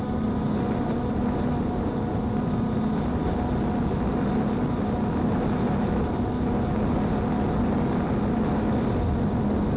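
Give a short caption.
Blade 350 QX quadcopter's motors and propellers humming steadily in flight, heard through the SJ4000 camera mounted on it, with several tones stacked above the main hum over a rough low rumble.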